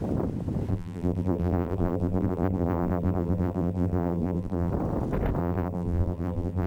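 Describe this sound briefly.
Wind buffeting the camera microphone.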